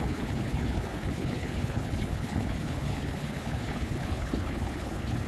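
Water flowing steadily, an even rushing hiss with faint light ticks scattered through it.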